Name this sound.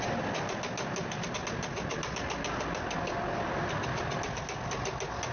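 engine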